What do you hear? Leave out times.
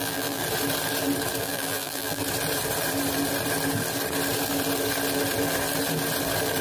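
Water heating in a steel pot on the stove: a steady hiss and faint hum that grows gradually louder as the water nears the boil.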